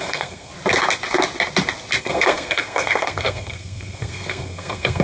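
Padded paper mailer envelope being opened by hand: paper tearing and crinkling in a quick run of irregular crackles, densest from about a second in to past the middle, then a few softer rustles.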